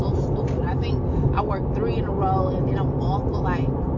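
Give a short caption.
Steady road and engine rumble inside a moving car's cabin, with a woman's voice sounding on and off over it.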